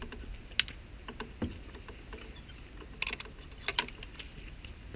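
A handful of sharp clicks and knocks from a wooden field gate being opened and passed through, with the loudest about a second in and near four seconds.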